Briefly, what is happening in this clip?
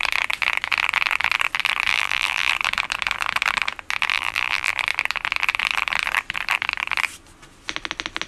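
Typing on a GMK67 mechanical keyboard with lubed Akko Cream Yellow V3 linear switches, a polycarbonate plate, foam and tape mods and Cherry-profile keycaps. The keys give a fast, dense run of muted, creamy clacks in several bursts, broken by brief pauses.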